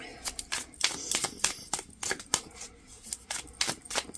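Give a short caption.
Tarot deck being shuffled by hand.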